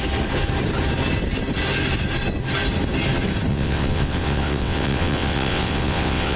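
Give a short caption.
Freight train tank cars rolling past close by: a steady rumble of steel wheels on the rails.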